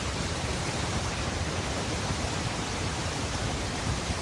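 Steady, even rushing noise of a nature soundscape, with no distinct events or changes.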